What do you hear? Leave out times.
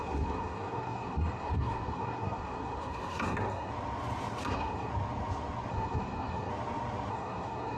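Chef's knife chopping pumpkin on a bamboo cutting board.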